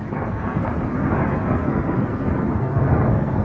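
Thunder rumbling, building to its loudest about three seconds in.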